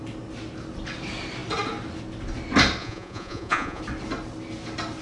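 Portable home gymnastics bar knocking and rattling under a gymnast in grips as she swings and shifts on the rail: a few irregular sharp knocks, the loudest about three seconds in.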